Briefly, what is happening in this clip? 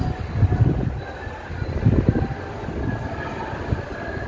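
Wind buffeting a phone's microphone.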